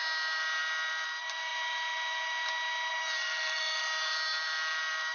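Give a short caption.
Electric jointer running with a steady high whine.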